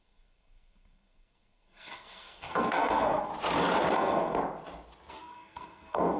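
A white oak floorboard being shuffled and pushed into place on a wooden floor, scraping and knocking against the neighbouring boards for a couple of seconds, followed by one sharp knock near the end.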